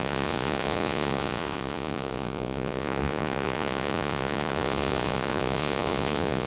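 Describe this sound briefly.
Heavy, continuous rush of floodwater pouring from open dam spillway gates into a churning river, with wind buffeting the microphone.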